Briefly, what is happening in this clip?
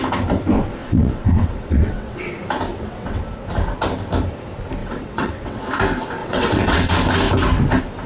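Irregular plastic clicks, knocks and rattles as cable clips are worked onto the tubular handle of an artificial-grass vacuum-brush during assembly.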